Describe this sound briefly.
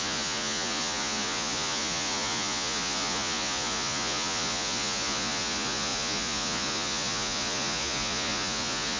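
Saab 340 twin-turboprop running on the ramp, making a loud, steady turbine hiss and whine.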